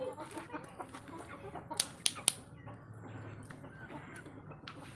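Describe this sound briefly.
Domestic chickens clucking in short, repeated calls.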